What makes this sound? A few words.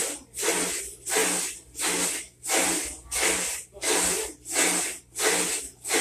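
washing machine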